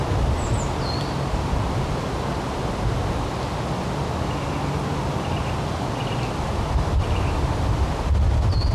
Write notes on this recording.
nel bosco delle cesane, col mio registratore digitale. ho equalizzato solo un po' le alte che alzando il gain al massimo tira su tutto il fruscio